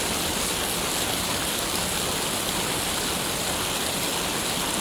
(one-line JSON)
{"title": "The College of New Jersey, Pennington Road, Ewing Township, NJ, USA - Science Complex Water Fountain", "date": "2014-09-30 09:45:00", "description": "The fountain was dyed pink for breast cancer awareness", "latitude": "40.27", "longitude": "-74.78", "altitude": "44", "timezone": "America/New_York"}